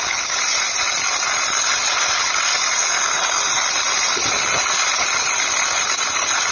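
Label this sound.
welding torch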